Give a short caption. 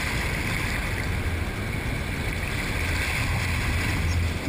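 Small waves lapping and washing up onto a sandy beach, faint, swelling and falling back a few times.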